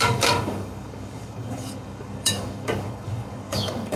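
Scattered clinks and scrapes of a metal skimmer against a plate and an aluminium cooking pot as raw meat is scooped into the pot, with one sharper knock about halfway through.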